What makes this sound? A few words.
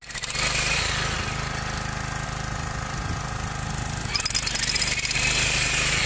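demolition hammer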